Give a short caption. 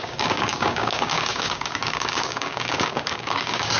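Clear plastic packet crinkling as a hand rummages inside it.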